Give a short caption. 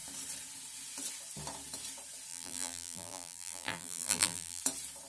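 Potatoes and tomatoes sizzling in a kadhai while a slotted steel spoon stirs and scrapes them.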